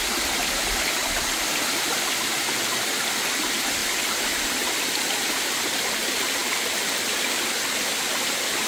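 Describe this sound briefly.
Steady rush of running water from a shallow stream flowing over rocks, blended with a tall waterfall.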